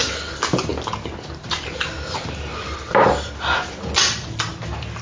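Eating by hand: wet mouth sounds of chewing and slurping goat meat and ogbono soup, with fingers scraping soup off ceramic plates. Scattered short clicks and smacks, the loudest about three and about four seconds in.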